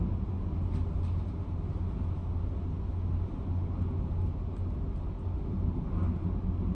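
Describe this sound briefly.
Demolition excavator's diesel engine running with a steady low rumble, muffled through a window pane, with a few faint knocks as it breaks up the concrete viaduct deck.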